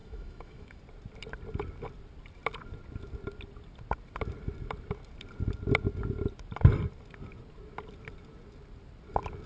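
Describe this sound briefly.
Underwater sound picked up by a snorkeler's camera: irregular clicks and knocks over a faint water hiss.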